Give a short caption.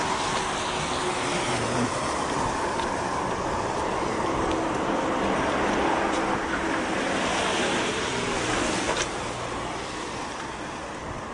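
Road traffic.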